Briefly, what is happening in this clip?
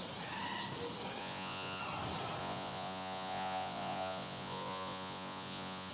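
Summer cicada chorus: a steady, loud, high-pitched drone.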